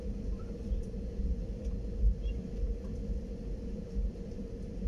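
Airliner cabin noise while taxiing: a steady low rumble with a constant droning tone from the jet engines.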